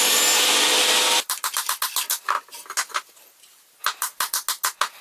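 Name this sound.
mitre guillotine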